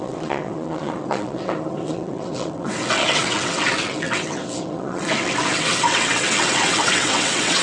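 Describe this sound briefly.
A kitchen tap running into a sink in two spells.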